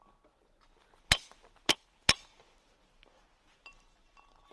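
Three sharp clinks of hard kitchenware striking, one after another within about a second, each with a short ring.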